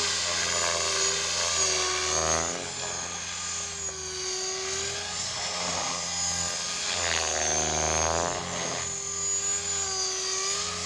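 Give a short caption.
Align T-Rex 500 electric radio-controlled helicopter flying aerobatics. The rotor and motor whine rises and falls in pitch and loudness as it swoops and flips.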